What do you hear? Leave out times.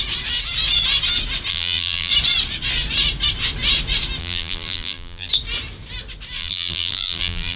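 Zebra finches chirping: many short, high, wavering calls in quick runs, busy throughout with a few brief lulls, over a faint low rumble.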